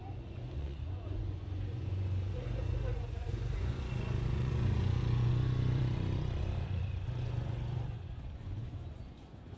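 Motorcycle engine of a motorized tricycle (motorcycle with a sidecar) passing close by, growing louder to a peak a little past halfway and fading over the last couple of seconds.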